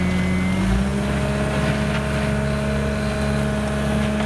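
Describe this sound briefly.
Bobcat T650 compact track loader's diesel engine running steadily under load.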